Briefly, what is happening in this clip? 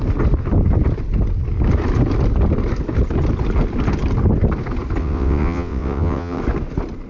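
Downhill mountain bike ridden fast, with wind buffeting the helmet camera's microphone, tyres rolling over dirt and stones, and the bike rattling with frequent sharp knocks over rough ground.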